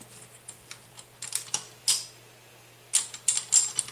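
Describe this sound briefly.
Irregular light clicks and taps of a shotgun rail's mounting clamp and hard parts being handled and seated over a Mossberg 500 barrel, coming in small clusters.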